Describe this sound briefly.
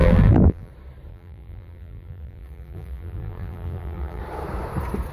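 Wind buffeting the microphone over road noise from a moving car with a side window open, loud and steady.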